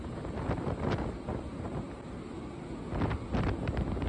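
Storm wind buffeting the microphone in a heavy, steady rumble, with waves breaking over a sea wall and throwing spray. Louder surges come about a second in and again just after three seconds.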